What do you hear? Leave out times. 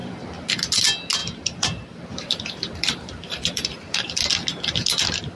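Steel Darby handcuffs and their screw key clinking and scraping as they are handled, with the key worked at the cuff's lock barrel. The sharp metal clicks come in short clusters.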